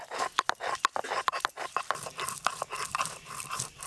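Stone roller (nora) rubbed back and forth on a flat grinding stone (shil), grinding cashew nuts and garam masala to a wet paste: a quick run of gritty scrapes and clicks of stone on stone.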